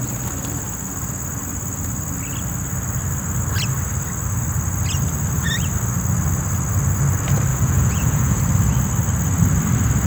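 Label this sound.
insects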